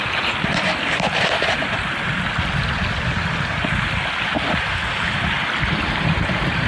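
Shallow creek running steadily over a rocky bed, with a few sharp knocks, the loudest about a second in.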